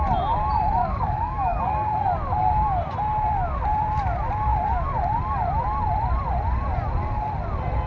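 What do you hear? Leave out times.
Sirens on convoy vehicles sounding together in fast, overlapping rising-and-falling yelps, at times holding a steady tone, over the low rumble of passing vehicles.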